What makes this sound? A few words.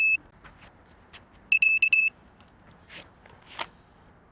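alarm buzzer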